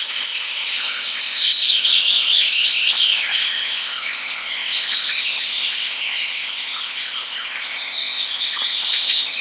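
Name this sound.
songbird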